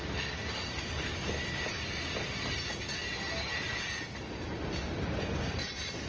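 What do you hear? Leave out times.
Freight cars of a long manifest train rolling past: a steady rumble and rattle of steel wheels on the rail.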